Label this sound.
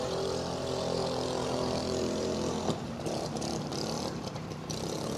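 lawn mower engine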